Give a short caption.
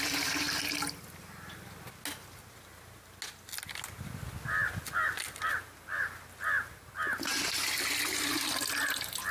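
Tender coconut water pouring from freshly opened green coconuts and splashing into an aluminium pot, in two pours, with a couple of sharp machete chops into a coconut between them.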